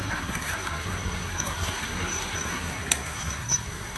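Two puppies eating dry kibble from a steel bowl, with faint scattered clicks, over a steady low rumble of traffic.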